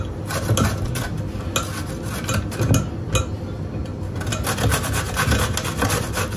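Courgette being grated on a stainless steel box grater: repeated rasping strokes of the vegetable across the grater's holes, coming quicker and closer together about halfway through.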